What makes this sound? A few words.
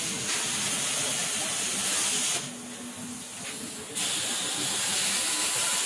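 plasma cutter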